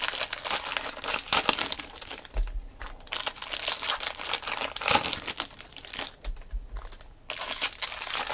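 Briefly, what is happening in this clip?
Foil trading-card pack wrappers crinkling and tearing open, with cards shuffled and handled, in irregular bursts of rustling.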